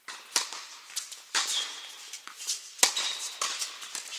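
Tennis balls struck with rackets in a doubles rally: sharp pops roughly a second apart, the loudest about half a second in, one and a half seconds in, and three seconds in. There are also a couple of brief high squeaks.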